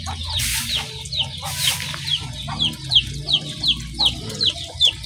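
A bird peeping: a run of short, high, falling notes at about three a second, with a few brief bursts of hiss in the first half.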